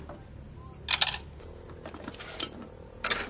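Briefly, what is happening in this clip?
Camping gear being handled: a nylon drawstring stuff sack opened and a compact camp stove pulled out, heard as a series of short rustles and clacks.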